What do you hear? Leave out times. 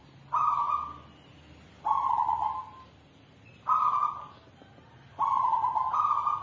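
Zebra dove (perkutut) singing in its cage.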